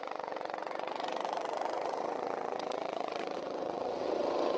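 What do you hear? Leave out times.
Go-kart engines running at speed on the track, their pitch rising and falling as the karts accelerate and pass.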